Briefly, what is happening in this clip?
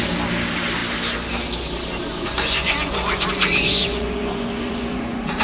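Shortwave radio static fading in: a steady hiss with a thin high whistle and a low drone underneath.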